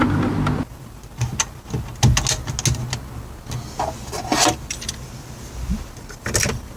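Car keys jangling, with short clicks and rattles in a few scattered clusters as the ignition key is handled and turned.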